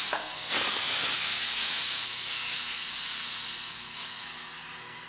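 Pressurized gas hissing out of a drum of spray-foam resin as it is vented. The hiss comes on strongly just under a second in and then dies away gradually. It is the sign of blowing agent gassing from resin that has been stored too warm.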